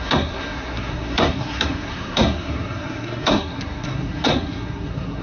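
Hammer blows on the steel of a Kubota rice combine harvester under repair, struck about once a second, six in all. Each blow has a short metallic ring.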